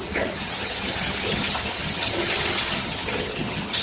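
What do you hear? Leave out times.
Boiled potato pieces dropped into hot oil in a metal kadai.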